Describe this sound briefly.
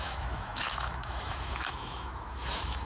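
Footsteps crunching through dry, cut plant stalks and stubble, with irregular crackles and snaps of breaking dry stems.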